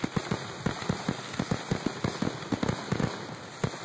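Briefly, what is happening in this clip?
Aerial firework shells bursting.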